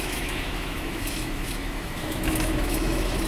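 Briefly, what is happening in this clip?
Cabin noise of an express coach at highway speed: a steady engine and road drone with a faint steady hum, and many small rattles and jingles from loose fittings.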